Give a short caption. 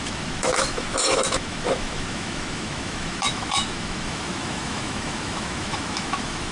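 Camp coffee gear being handled on a metal camp table: sharp clinks and clacks from a hand coffee grinder's parts, a drip-bag holder and a metal mug.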